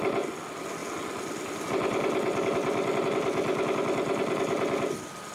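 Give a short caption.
Fast, continuous mechanical rattle over a steady high hum.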